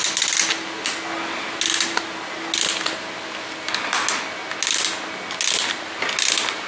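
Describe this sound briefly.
Ratchet head of a torque wrench clicking in short runs as it is swung back and forth, tightening the camshaft sprocket bolts to 35 foot-pounds.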